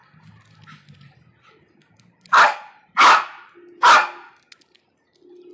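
A dog barking three times in quick succession, about two-thirds of a second apart.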